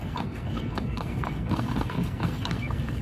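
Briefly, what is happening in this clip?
Outdoor ambience by a pond, with scattered sharp clicks and taps and a few faint chirps.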